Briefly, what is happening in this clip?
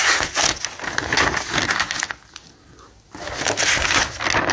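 Paper rustling and crinkling in three spells as the pages of a printed instruction booklet are turned and handled.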